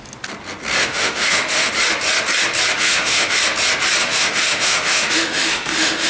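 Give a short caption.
Sandpaper rubbed by hand along the grooves of an old ridged wooden board.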